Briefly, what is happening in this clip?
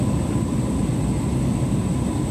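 Steady drone of a light single-engine plane's piston engine and propeller, heard from inside the cabin, with rushing air noise and a thin steady high whine above it.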